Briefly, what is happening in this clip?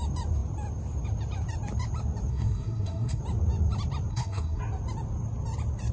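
Dog chewing a squeaky toy, giving many short, quick squeaks.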